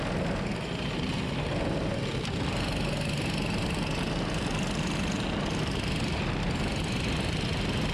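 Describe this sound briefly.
Go-kart's Predator 425 single-cylinder engine running steadily during a dirt-track race, heard from a camera mounted on the kart's bodywork.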